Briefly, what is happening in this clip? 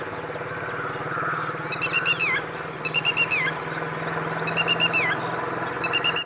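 Red-wattled lapwing calling repeatedly.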